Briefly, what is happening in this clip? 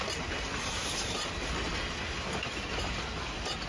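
Railroad cars of a train rolling past close by: a steady low rumble of steel wheels on the rails, with high thin wheel squeals coming and going and a few clicks over the rail joints.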